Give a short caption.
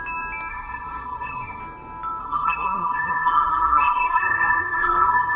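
Wind-chime-like ringing: several clear, high tones held and overlapping.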